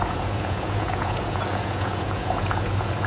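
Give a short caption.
Stainless-steel pot of water at a rolling boil with sliced squash in it: steady bubbling and crackling, over a steady low hum.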